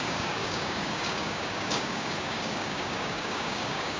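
Steady hiss of background room and recording noise, with a couple of faint ticks.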